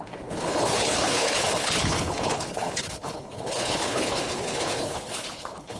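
Corrugated metal roll-up door rattling as it is raised on its chain hoist, with sharp clanks about two and three seconds in.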